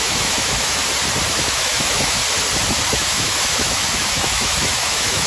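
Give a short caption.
Waterfall plunging down a rock face.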